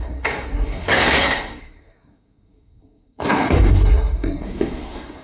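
Barbell clean: feet stamp down and the loaded bumper plates clatter as the bar is caught at the shoulders, followed about a second and a half later by a short rattle. A second heavy thud and clatter comes about three and a half seconds in while the bar sits in the front rack.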